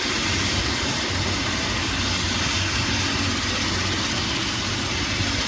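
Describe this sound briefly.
Police helicopter's turbine engine running at ground idle: a loud, steady rushing whine with a low hum and no change.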